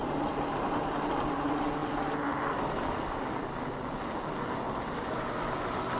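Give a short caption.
Dual Bafang hub motors of a 72V fat-tire e-bike whining under power.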